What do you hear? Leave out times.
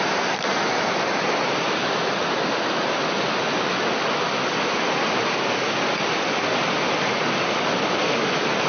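Steady wash of breaking ocean surf.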